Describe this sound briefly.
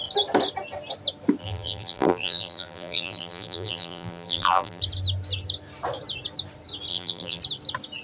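Wooden pestle pounding overripe bananas in a plastic basin.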